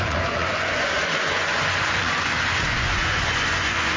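Large stadium crowd cheering and applauding as a steady wash of noise.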